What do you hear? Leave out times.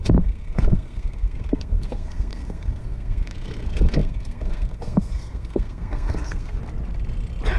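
A BMX bike's tyres rolling on concrete with a steady low rumble, broken by sharp knocks and clatters from the bike as it rides over edges and lands.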